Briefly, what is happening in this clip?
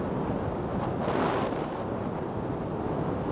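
Steady rush of wind over the microphone.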